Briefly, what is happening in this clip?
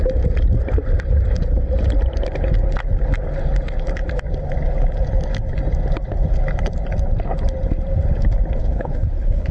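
Underwater sound picked up by a camera held in the sea.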